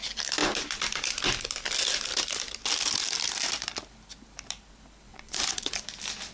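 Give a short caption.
Clear plastic shrink wrap being torn and crinkled off a CD jewel case by hand.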